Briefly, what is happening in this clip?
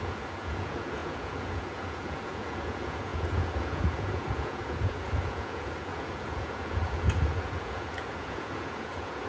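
A person biting into and chewing slices of raw green mango.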